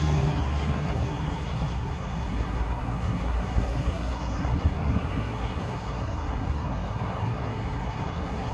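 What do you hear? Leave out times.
Street traffic.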